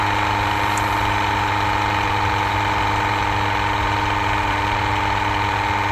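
Small gas-sampling pump of a BW gas-detector calibration dock running steadily as it purges the lines with fresh air between gas tests. It makes an even hum with a high whine, and there is a faint tick about a second in.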